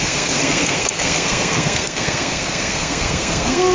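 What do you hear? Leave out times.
Shallow sea waves washing in over a sandy beach: a steady rush of water.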